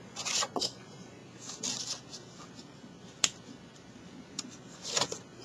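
Stiff cardstock being handled and folded by hand: faint, scattered rustles and crinkles of paper, with a few sharp ticks, the clearest about three and a half seconds in.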